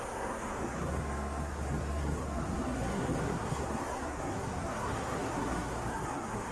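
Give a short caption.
Wind rushing over the microphone of a camera on a moving bicycle, a steady loud rush, with motor traffic passing close alongside on the road.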